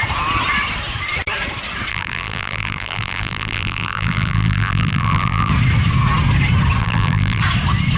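A colony of waterbirds (cormorants, egrets and herons) calling in the trees, many short squawking calls overlapping without a break. A low rumble builds up from about halfway through and becomes the loudest sound.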